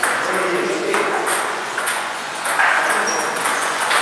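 Plastic table tennis ball clicking sharply off bats and the table as play resumes, a few hits roughly a second apart, each ringing briefly in a bare, echoing hall.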